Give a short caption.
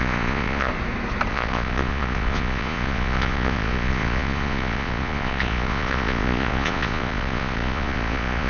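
Steady background noise with a faint low hum, broken by scattered light clicks and knocks as the dashboard's plastic trim and wiring are handled.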